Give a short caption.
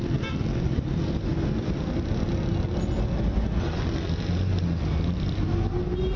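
Road traffic: vehicle engines running.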